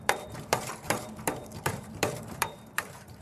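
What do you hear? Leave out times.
Hand hammer striking the ceramic shell mold on a cast bronze piece, breaking the shell away.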